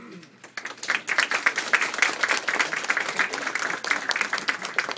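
A class of young children clapping, the applause swelling up about a second in and continuing as a dense, uneven patter.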